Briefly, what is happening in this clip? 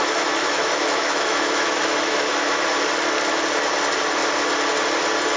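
Tractor engine running steadily under way at road speed, heard close behind its upright exhaust stack.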